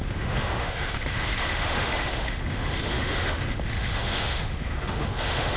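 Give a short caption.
Wind buffeting a GoPro's microphone during a ski run, with the skis hissing and scraping across the snow in a series of turns.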